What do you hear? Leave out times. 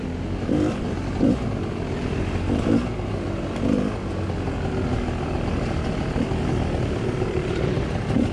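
2018 GasGas 250XC two-stroke dirt bike engine revving up and down again and again as the throttle is opened and closed.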